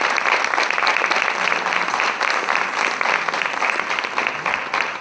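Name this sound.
applause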